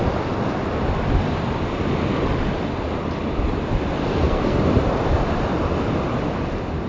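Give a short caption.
Small waves breaking and washing up on a sandy shore in a steady, swelling wash.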